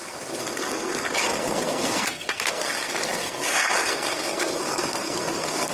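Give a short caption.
Skateboard wheels rolling on pavement, broken repeatedly by sharp wooden clacks as the board is popped and lands.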